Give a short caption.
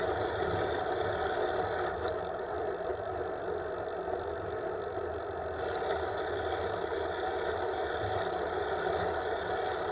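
Steady wind and tyre rumble picked up by a camera mounted on a road bike's handlebars while riding on asphalt.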